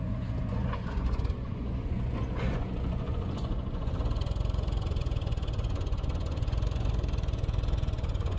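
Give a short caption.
Heavy diesel engine running steadily.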